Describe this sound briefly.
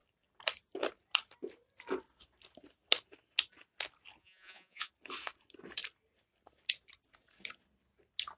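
Close-miked eating: crunchy bites and chewing with many irregular sharp mouth clicks, as rice and curry are eaten by hand along with a raw spring onion.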